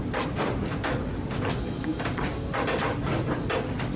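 A series of irregular light clicks and knocks, a few a second, over a low steady hum.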